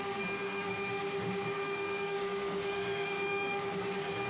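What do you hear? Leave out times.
CNC router spindle running steadily with a high-pitched whine while a two-flute ball end mill carves a contoured relief in wood, over an even hiss. Fainter tones glide up and down beneath it as the machine's axes move.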